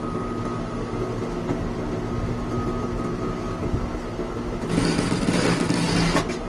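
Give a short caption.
Industrial lockstitch sewing machine stitching down a folded fabric strip.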